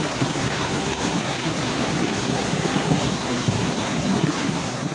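Muddy floodwater from a flash flood rushing and churning down a channel after a heavy storm, a loud, steady rushing that starts to fade at the very end.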